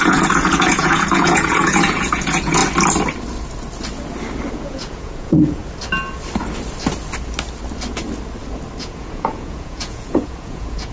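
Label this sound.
water pouring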